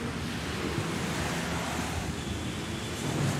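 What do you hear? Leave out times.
Traffic on a wet city street: a steady hiss of tyres on the wet road.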